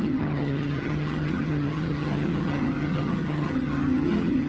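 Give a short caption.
Snowmobile engine running under way, its pitch rising and falling with the throttle. The machine is new and still in its break-in period.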